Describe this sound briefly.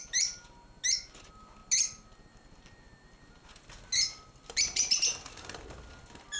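Lovebirds calling: short, sharp, high-pitched chirps, some single and some in quick runs of two or three.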